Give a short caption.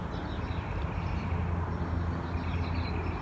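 Outdoor ambience: birds chirping over a low steady rumble.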